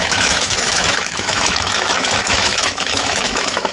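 Frozen crinkle-cut fries poured from a plastic bag onto a baking sheet: a dense, continuous clatter of many small hard pieces landing, with the bag crinkling.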